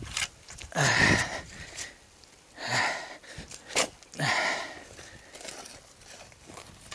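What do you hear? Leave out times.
A steel shovel digging into hard, stony soil.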